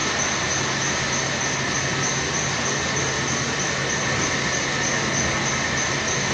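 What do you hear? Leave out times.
Hydraulic 350-ton double-head horizontal wheelset press running.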